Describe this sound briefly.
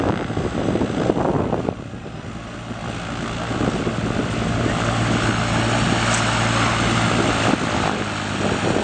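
A 1977 Cessna 182Q Skylane's six-cylinder Continental O-470 engine and propeller running at low taxi power as the plane rolls past and turns away.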